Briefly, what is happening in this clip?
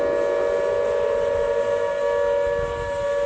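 A siren-like wail: a chord of steady tones held and slowly fading.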